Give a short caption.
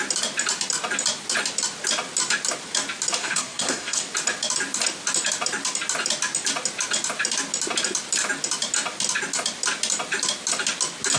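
A 1928 Gilbert pendulum wall clock ticking quietly and steadily, its eight-day-style movement running with all ten bushings freshly replaced.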